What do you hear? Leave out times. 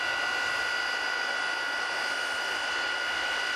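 Airplane jet engine mounted on a railway maintenance truck running steadily at full power, blasting its hot exhaust onto a snowplow to melt the snow off it. It makes a loud, unchanging roar with a steady high-pitched whine riding over it.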